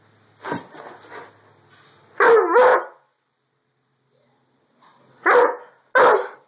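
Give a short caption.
Dog barking excitedly.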